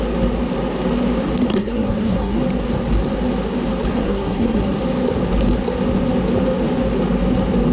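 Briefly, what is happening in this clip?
Steady rush of wind and road noise from a racing bicycle ridden fast.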